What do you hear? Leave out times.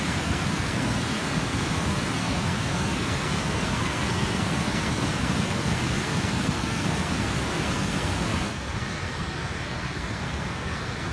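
Flash-flood water rushing down a normally dry creek, a steady dense rush of noise.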